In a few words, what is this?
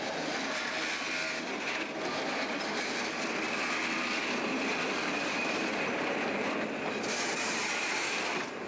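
passenger train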